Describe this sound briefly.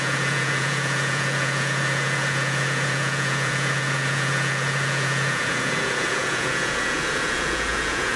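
ECU-tuned 2020 Porsche Panamera GTS's twin-turbo V8 running under load on a chassis dyno.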